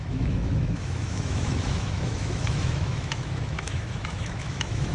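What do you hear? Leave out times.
Coconut cake batter sizzling in a hot multi-cup metal mold pan over a steady low rumble.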